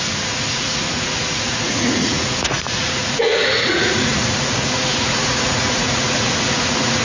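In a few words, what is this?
line noise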